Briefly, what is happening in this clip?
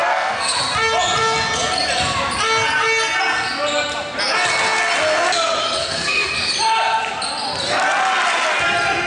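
Live basketball play in a sports hall: the ball bouncing on the court, with indistinct voices of players and spectators calling out, echoing in the hall.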